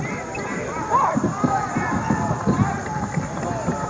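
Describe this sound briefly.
Live court sound from a basketball game: a ball dribbled on a hardwood floor, with players' running footsteps and short sneaker squeaks, and voices from players and crowd in the arena.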